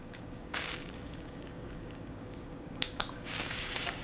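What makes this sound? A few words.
bubble wrap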